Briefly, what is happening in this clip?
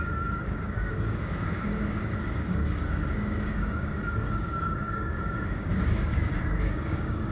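Motorbike riding along a road: a steady low rumble of wind and road noise, with a thin high whine that wavers slowly in pitch as the speed changes.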